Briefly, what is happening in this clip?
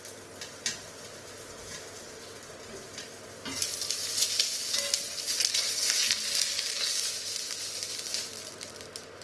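Hot oil sizzling and crackling in pans on the stove, with a few sharper pops.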